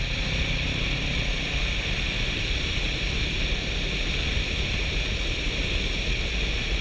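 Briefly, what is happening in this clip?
Steady wind rush buffeting a helmet-mounted GoPro at road speed, with the Kawasaki Versys 650's parallel-twin engine running faintly underneath.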